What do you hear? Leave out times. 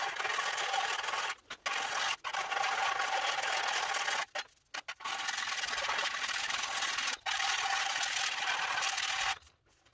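Abrasive finishing of the steel grille surround panel.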